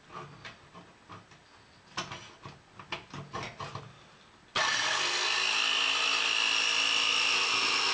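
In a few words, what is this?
jigsaw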